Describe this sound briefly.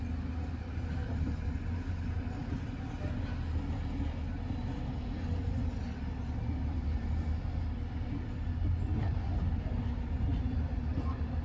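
A train running on the rails: a steady rumble of wheels and track with a few light clicks.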